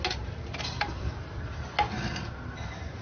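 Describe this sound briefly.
Three sharp metallic clicks as small steel parts of a Lambretta rear brake assembly are removed and handled.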